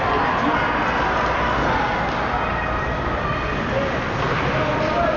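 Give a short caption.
Indoor ice rink during a youth hockey game: overlapping, indistinct spectator voices calling and chatting in a reverberant hall.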